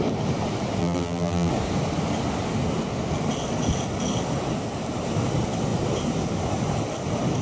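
Steady rush of a river flowing over rocks, with a few faint high chirps about three and a half seconds in.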